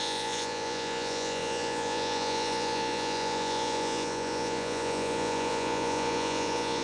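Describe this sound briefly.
Benchtop thicknessing machine running steadily with a motor whine and cutting noise as hardwood strips feed through it, the higher hiss changing a few times as boards pass.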